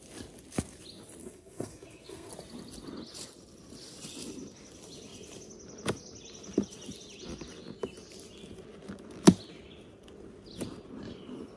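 Scattered clicks and knocks from a beekeeper handling a nucleus bee box and smoker as the box is opened, the loudest knock about nine seconds in. A high, rapid trill comes and goes in the background.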